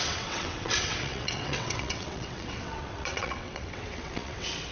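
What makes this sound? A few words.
objects handled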